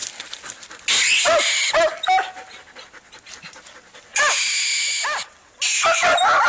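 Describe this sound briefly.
Spitz-type hunting dogs barking and yelping excitedly at a mink hidden in a log.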